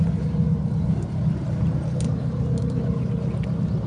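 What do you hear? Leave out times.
Boat engine running at a steady, unchanging pitch: an even low hum.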